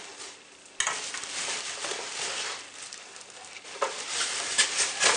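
Plastic packaging crinkling and rustling as a new stand mixer and its glass bowl are unwrapped, starting suddenly about a second in. A few light knocks from handling the mixer come near the end.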